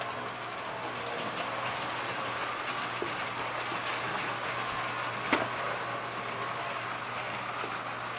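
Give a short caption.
S-gauge model trains running on a loop of sectional track.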